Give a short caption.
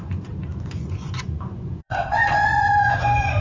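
A few light clicks of a screwdriver on metal parts.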